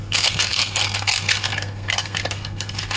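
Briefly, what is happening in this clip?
Pizza cutter wheel rolling through a crisp, baked cheese-and-egg crust on parchment paper.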